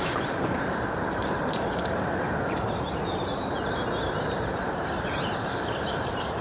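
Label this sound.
duck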